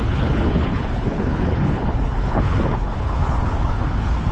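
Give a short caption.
Steady wind rush on a cyclist's action-camera microphone while riding, mixed with the sound of road traffic.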